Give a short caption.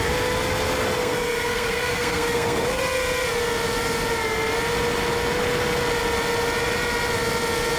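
Tricopter's electric motors and propellers whining steadily in flight, heard from its onboard camera, with wind buffeting the microphone.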